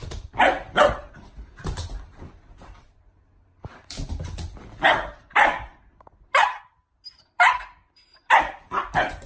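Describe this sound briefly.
Siberian husky puppy barking and yipping in short, repeated bursts while racing around during zoomies, with thuds of its paws on a wooden floor. The barking comes in clusters with brief lulls between.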